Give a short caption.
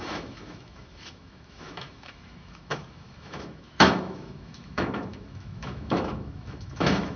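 Plastic drop-in bed liner being pried up and pulled out of a pickup bed: irregular knocks, thuds and scraping of the stiff plastic against the bed.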